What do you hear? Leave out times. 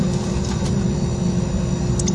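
Steady low background hum with a constant faint tone, broken by a few faint clicks.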